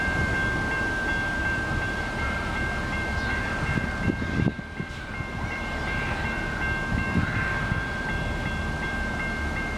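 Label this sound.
train horn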